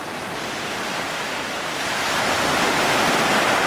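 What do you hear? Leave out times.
Sea waves washing onto the shore.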